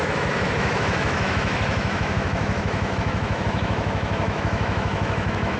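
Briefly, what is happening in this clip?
A lorry's engine running as it drives slowly along the road past the camera, with an even, steady engine beat.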